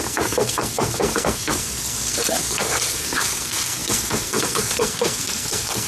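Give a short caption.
Ground meat sizzling as it browns in a frying pan.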